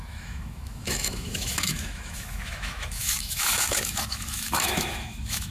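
Scattered crunches and scrapes of dry leaves and grit being disturbed, a few at a time, over a low steady rumble.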